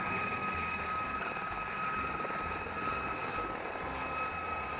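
Gazelle helicopter flying low past, with a steady high-pitched turbine whine over the rushing noise of its rotors. The sound cuts off suddenly near the end.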